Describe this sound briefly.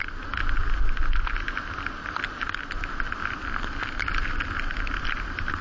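Rushing whitewater of a river rapid around a kayak, with paddle blades splashing and sharp spatters of spray.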